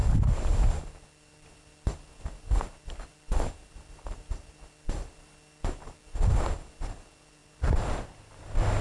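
Footsteps through long grass, an uneven series of swishing steps with dull thuds, the heaviest near the start, over a faint steady hum.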